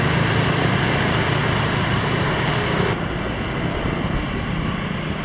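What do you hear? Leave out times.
Wind rushing over the microphone while cycling in city traffic, with the noise of cars and motorbikes on the road. The sound changes abruptly a few times.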